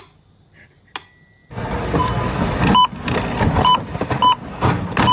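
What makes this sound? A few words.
water tap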